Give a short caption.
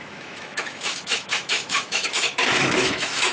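Hand drill friction fire: a Paulownia spindle twirled back and forth between the palms in the notch of a Paulownia hearth board, wood rubbing on wood.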